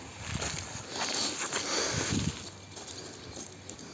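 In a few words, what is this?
footsteps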